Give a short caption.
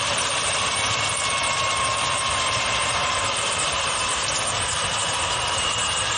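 Eurocopter EC155's twin turboshaft engines and main rotor winding down after shutdown. The turbine whine slowly falls in pitch, and the whole sound fades steadily.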